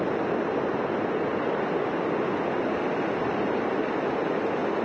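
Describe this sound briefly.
Steady rush of water as a GMC pickup truck ploughs through floodwater over a road, its wheels throwing up spray.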